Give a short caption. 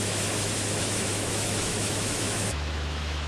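Outboard motor pushing an inflatable boat along at speed.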